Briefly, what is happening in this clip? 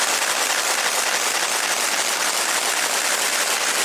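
Fiber laser engraving a steel Glock 19 pistol slide: a steady, very rapid crackle as the pulsed beam marks the metal.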